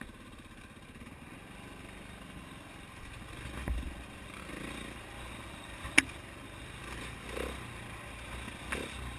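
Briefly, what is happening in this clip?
KTM 450 XC-W's single-cylinder four-stroke engine running as the dirt bike rides rough singletrack.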